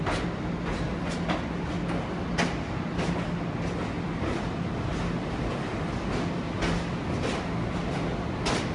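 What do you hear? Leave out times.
Metro-North M7A electric train pulling into a terminal platform and slowing to a stop.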